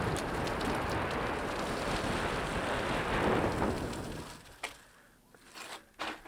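Wind buffeting a helmet-mounted camera's microphone, mixed with tyre noise from a mountain bike rolling over a gravel path. About two-thirds of the way through the rushing dies away abruptly, leaving scattered crunches and clicks of the tyres on gravel.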